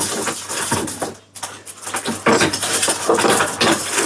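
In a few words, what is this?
rummaging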